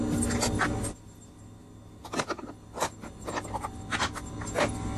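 A handful of scattered sharp plastic clicks and taps as a small lidded plastic sauce cup and a clear plastic lunchbox are handled and its lid opened.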